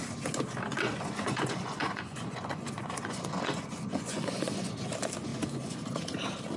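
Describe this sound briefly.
Foam sound-insulation pad being pushed and slid by hand into place against the engine-bay panels: soft rustling and scraping with scattered light knocks and clicks.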